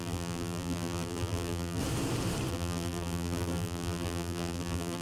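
Chicken breasts, sausage, tomatoes and mushrooms frying in oil and butter in a hot sauté pan: a steady sizzle over a low, steady rumble.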